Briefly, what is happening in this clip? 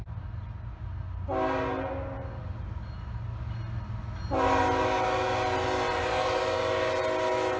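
Freight train's lead diesel locomotive, a GE ES44AC, sounding its horn for a grade crossing.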